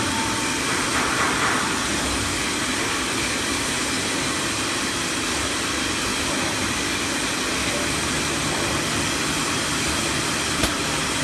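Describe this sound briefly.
ATC CNC router with a multi-drill boring unit working a particleboard panel.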